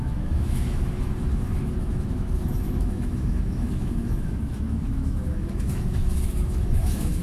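Scania OmniCity single-deck bus heard from inside the saloon while travelling at speed: a steady low diesel engine and road rumble. A faint engine whine rises in pitch about five seconds in, and a few brief hisses come near the end.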